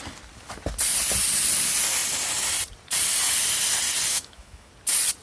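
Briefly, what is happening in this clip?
Aerosol spray can spraying in repeated bursts.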